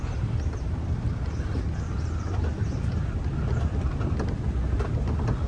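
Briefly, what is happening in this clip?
Resort buggy in motion: a steady low rumble of its running gear and tyres on the path, with small clicks and rattles scattered through.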